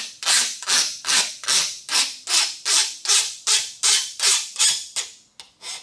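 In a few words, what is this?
file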